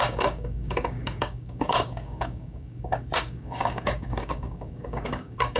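Hard plastic model kit parts clicking and tapping together as the pilot house deck is pressed and test-fitted onto the hull. The clicks come at irregular times, the loudest about two seconds in.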